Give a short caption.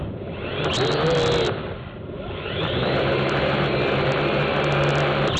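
Quadrone X HD quadcopter's electric motors and propellers buzzing, heard through its own onboard camera, the pitch wavering up and down with the throttle.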